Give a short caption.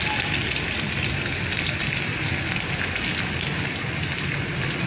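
Pork liver slices sizzling in hot oil in a pan: a steady crackling fry that eases slightly in loudness.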